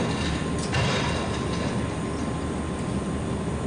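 Chain hoist lowering a stainless-steel wire basket of aluminium propeller blades into a nitric acid tank: a steady mechanical rumble with a loud metal clank about a second in. The liquid churns as the basket goes under.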